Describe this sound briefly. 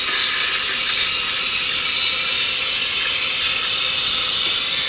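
Powder-coating gun spraying: a steady, loud hiss of compressed air carrying the powder.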